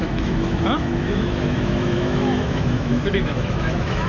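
Steady street traffic noise with a motor vehicle engine running close by, and people's voices in the background.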